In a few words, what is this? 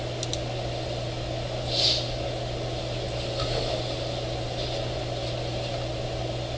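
room tone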